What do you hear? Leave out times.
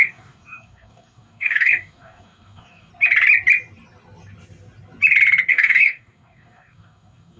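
Yellow-vented bulbul (trucukan) calling.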